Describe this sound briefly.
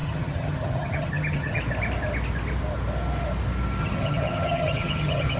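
Spotted doves (terkukur) cooing, a short low note repeated steadily throughout.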